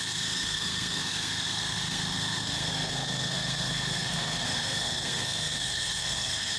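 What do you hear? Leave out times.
A loud, steady, high-pitched insect chorus that does not let up or change.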